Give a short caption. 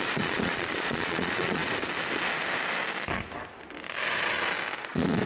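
A 258-shot fireworks cake firing.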